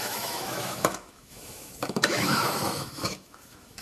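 Pencil scratching along the edge of a spirit level on a wall, drawing a line in two strokes of about a second each, with a few sharp clicks in between.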